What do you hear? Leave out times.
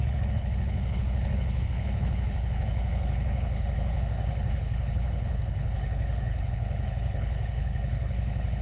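Harley-Davidson motorcycle running at a steady cruise, its engine note even throughout.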